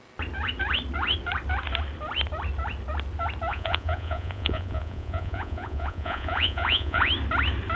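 Animal squeaks: a rapid series of short, high chirps, each sweeping sharply upward in pitch, about four a second, louder and longer near the end, over a steady low rumble. The sound cuts off suddenly just before the end.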